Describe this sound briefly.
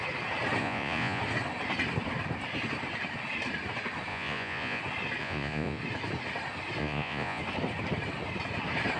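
A WAP-7 electric locomotive hauling an express train gives a short horn note.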